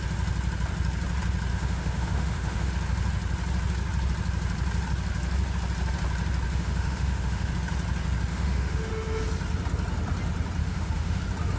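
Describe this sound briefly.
Motorcycle engine idling steadily while stopped at a light.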